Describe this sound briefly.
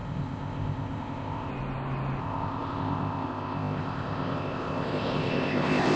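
Car engines running steadily.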